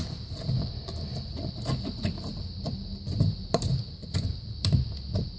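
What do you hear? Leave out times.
Fingers poking and pressing a lump of glitter-glue-and-borax slime on a tabletop: irregular soft clicks and squelches.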